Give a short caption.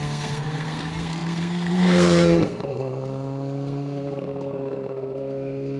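Rally cars on a gravel stage.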